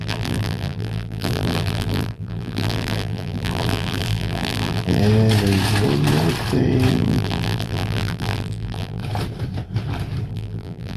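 Packaging being handled: continuous crinkling and rustling with small clicks and taps, busiest in the middle and fading toward the end.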